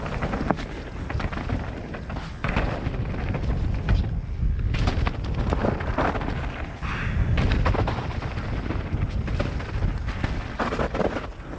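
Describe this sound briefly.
Nukeproof Mega RS mountain bike descending a wet, stony trail: heavy wind rumble on the microphone, with tyres crunching over loose rock and frequent sharp knocks and rattles from the bike as it hits stones.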